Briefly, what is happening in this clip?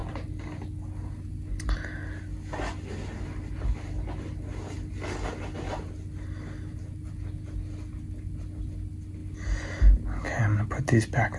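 Fingertips and fingernails scratching and rubbing over the small rubber traction nubs on the sole of an Adidas spikeless golf shoe: a string of short, irregular scratches, with a steady low hum underneath.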